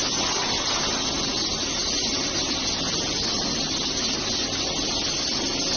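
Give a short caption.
Continuous band sealer with gas flush running: a steady, loud hiss of gas blowing into the bag mouth over a low motor hum, with a couple of brief louder surges.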